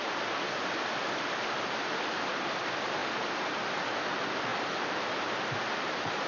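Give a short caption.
Steady rush of a waterfall cascading over rocks.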